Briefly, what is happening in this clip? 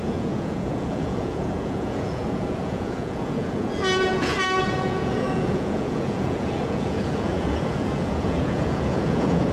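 Passenger train running along the track, a steady rumble and rattle heard from an open carriage window.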